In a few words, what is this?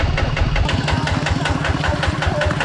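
tractor engine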